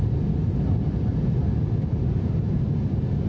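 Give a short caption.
Steady cabin noise of a Boeing 747-8 airliner shortly after takeoff, heard from a seat over the wing: its GEnx turbofan engines running, a deep even rumble with faint steady tones above it.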